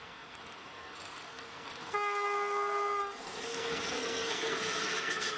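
VL10U electric locomotive's air horn sounding one steady blast of about a second, a little over one and a half seconds in, followed by the rising noise of the approaching train.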